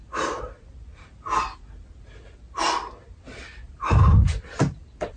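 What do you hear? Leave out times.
A man panting hard, out of breath from the workout.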